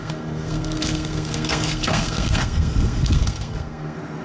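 Small metallic clicks and scrapes of a battery terminal nut, washer and cable lug being handled on a battery post, bunched together about one and a half to three and a half seconds in, over a steady low hum.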